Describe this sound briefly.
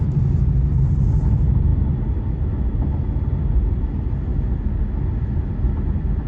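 Steady low rumble of road and tyre noise inside the cabin of an Ora Good Cat electric car cruising on a highway, with no engine note.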